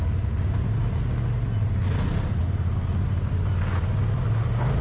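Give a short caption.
Side-by-side UTV engines running at parade crawl speed: a steady low drone.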